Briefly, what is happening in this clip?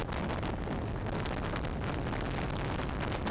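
Storm wind buffeting the microphone over heavy seas, gusty and uneven, with waves breaking.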